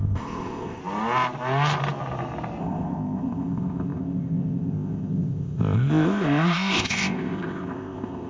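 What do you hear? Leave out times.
BMW turbocharged inline-six breathing through an aftermarket CarBahn exhaust, revved while parked.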